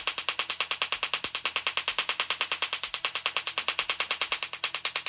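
Small tabletop Tesla coil discharging from its wire electrode: a rapid, even crackling buzz of about a dozen snaps a second.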